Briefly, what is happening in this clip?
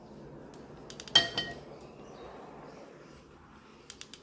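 Ratchet head of a long torque wrench clicking in short runs, with a few sharp louder clicks, as the cylinder head bolts of a Cat 3126B/C7 diesel are tightened in sequence to 211 foot-pounds.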